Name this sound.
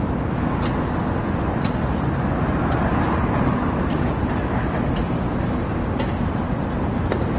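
engine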